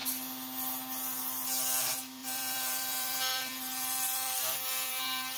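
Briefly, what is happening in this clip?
Table-mounted router with a 3/8-inch flush-trim bit running at full speed, a steady high whine, while its bearing-guided bit trims a wood sheet along a hardwood template. The rough cutting noise swells and eases as the piece is fed around the bit.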